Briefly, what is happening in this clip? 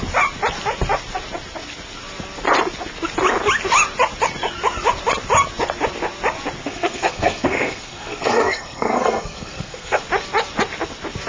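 Three-week-old shorty Jack Russell Terrier puppies whimpering and yipping in clusters of short, high calls while they play-fight.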